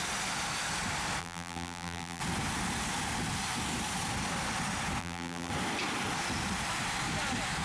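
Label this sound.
bicycle peloton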